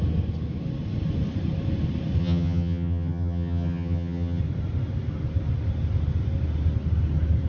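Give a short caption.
Steady low rumble of a jet airliner's engines and rushing air, heard inside the cabin while climbing after takeoff, with a faint steady hum running through it.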